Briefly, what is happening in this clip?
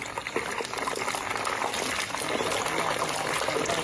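A fresh batch of kibbeh balls deep-frying in hot oil in a small saucepan.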